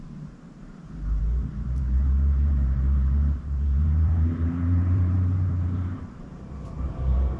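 A deep low rumble that sets in abruptly about half a second in, with a faint hum above it that bends up and down in pitch. It dips briefly twice and eases off near the end.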